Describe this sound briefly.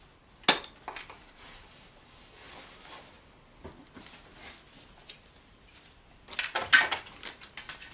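Small hard toy pieces clicking and clattering as they are handled, in irregular clusters of sharp clicks and knocks.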